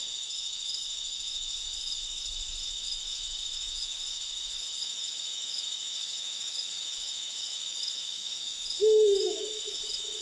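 Night ambience: a steady chorus of night insects chirring, with a single owl hoot about nine seconds in that swells and fades over a second or so and is the loudest sound.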